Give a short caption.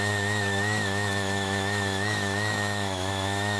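Small petrol engine of a CY80 mini rotary tiller running fast under load as its tines churn untilled soil, its pitch wavering up and down continually.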